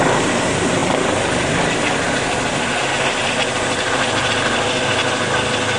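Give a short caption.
Twin-engine medical helicopter taking off from its pad and climbing away overhead.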